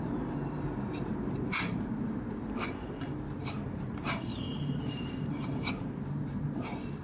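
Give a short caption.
Model steam engine built from castings, running slowly on compressed air: a steady chuff from its cylinder exhaust, with an occasional sharp click.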